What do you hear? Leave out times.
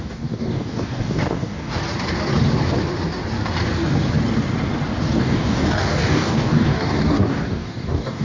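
Spinning wild mouse roller coaster car running along its steel track, heard from on board: a steady low rumble from the wheels with scattered knocks and rattles.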